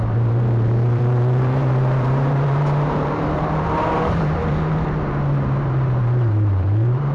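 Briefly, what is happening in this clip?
Mitsubishi Lancer Evolution VIII's turbocharged 2.0-litre four-cylinder engine, heard from inside the cabin while lapping a circuit, with the revs rising and falling.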